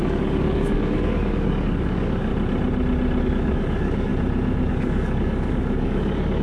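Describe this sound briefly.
Camper van engine running steadily with a low rumble.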